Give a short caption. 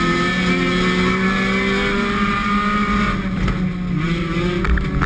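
A car's engine heard from inside the cabin, revving up and down constantly as the car is driven sideways through a drift.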